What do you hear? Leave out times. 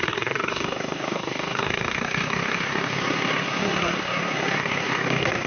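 Vintage single-cylinder motorcycle engine running on fuel fed from a plastic bottle.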